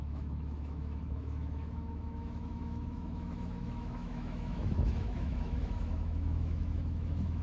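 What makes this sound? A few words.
boat motor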